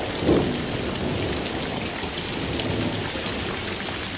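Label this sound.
thunderstorm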